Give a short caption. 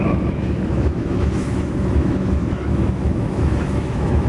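Diesel locomotive's engine idling: a steady low rumble with a constant hum, heard from inside the locomotive cab.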